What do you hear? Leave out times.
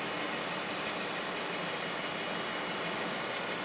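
Stepper motor of an automated bottle-gauging machine's lift stage raising the turntable that carries the bottle: a steady whine of several thin high tones over a low machine hum, cutting off abruptly as the stage stops.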